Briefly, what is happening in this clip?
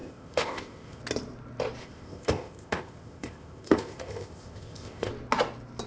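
Metal tongs clinking and scraping against a sheet pan and a stainless steel mixing bowl as roasted chicken pieces and potatoes are picked up and dropped into the bowl.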